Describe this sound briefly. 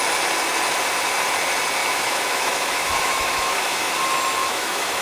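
Steady hum and whine of running workshop machinery.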